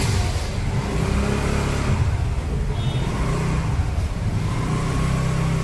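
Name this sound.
vehicle engine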